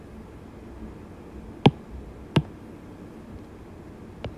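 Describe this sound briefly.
Sharp taps of a stylus on a tablet's glass screen.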